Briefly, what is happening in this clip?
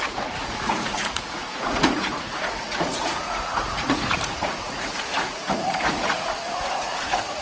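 Rowboat being rowed on calm water: a steady splash and lap of water with the oar strokes, broken by occasional sharp knocks.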